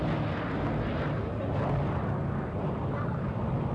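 Boeing B-17 Flying Fortress's four Wright R-1820 Cyclone radial engines droning loudly and steadily as the bomber makes a low pass overhead.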